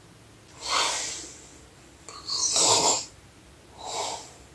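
A person breathing softly in sleep: three faint breaths about a second and a half apart.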